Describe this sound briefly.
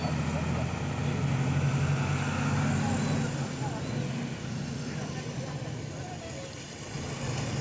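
Motor vehicle engine running under load as the vehicle drives through floodwater on the road.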